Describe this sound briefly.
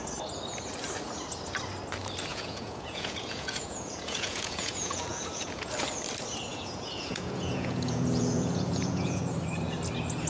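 Dry twigs and kindling clicking and crackling as they are handled and piled in a fire pit, with birds calling now and then.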